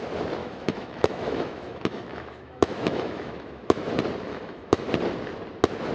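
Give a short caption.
Fireworks display.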